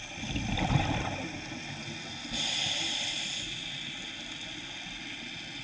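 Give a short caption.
Scuba diver breathing through a regulator underwater: a short hiss on each inhale.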